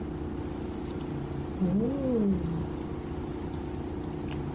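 A short hummed 'mmm' from a woman's voice, rising then falling in pitch about two seconds in, over a steady low electrical hum.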